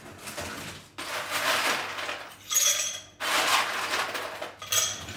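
Ice being fetched: several rattling bursts of about a second each, with ringing clinks of ice against a container.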